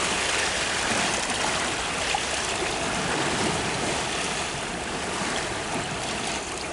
Rostrevor, UK - Carlingford Lough Tide After the Harvest Super Moon
Recorded with a pair of DPA 4060s and a Marantz PMD661.
Rostrevor, Newry, UK